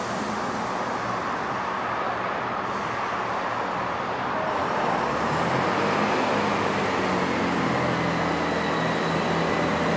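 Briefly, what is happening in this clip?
Class 158 diesel multiple unit drawing into the platform, its underfloor diesel engines running louder as it comes alongside, with a faint high whine over the engine note.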